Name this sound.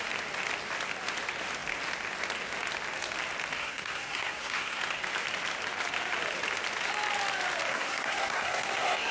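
crowd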